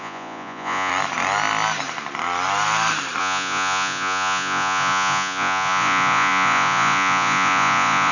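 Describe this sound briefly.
Homelite straight-shaft string trimmer's two-stroke engine pull-started from cold: about a dozen short bursts as the cord is pulled again and again.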